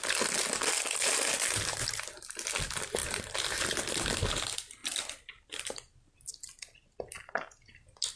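Foil-lined plastic wrapper of a Milka Soft & Choc sponge cake crinkling loudly as it is torn open and peeled back by hand for about five seconds. After that come only a few short, softer crackles as the wrapper is handled.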